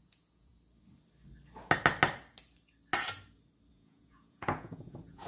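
Metal spoon clinking against a stainless steel saucepan and a small dish while ingredients are scraped in: a few quick clinks about two seconds in, one more about a second later, and more clinks near the end.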